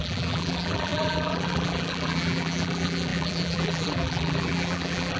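A motor vehicle engine running close by, a steady low drone, with a short higher-pitched tone about a second in.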